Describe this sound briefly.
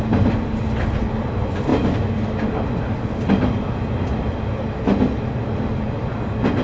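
Diesel railcar running along the track, heard from inside.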